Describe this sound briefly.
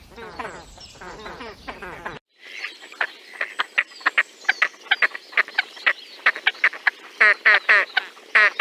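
Great crested grebes calling at the nest.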